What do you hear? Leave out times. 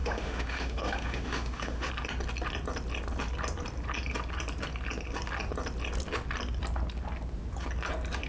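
Close-miked eating sounds: steady, wet chewing of soft, sticky jokbal (braised pig's trotters) and noodles, with small clicks of chopsticks against the dishes.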